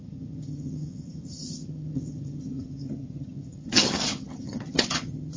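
Pen writing on paper in a few short scratchy strokes, the loudest a little after the middle, over a faint steady low hum.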